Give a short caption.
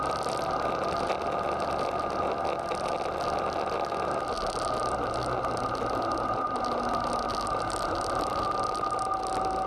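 Yamaha XJ6's inline-four engine running at low road speed and gentle revs, with road and wind noise and a steady high whine over it.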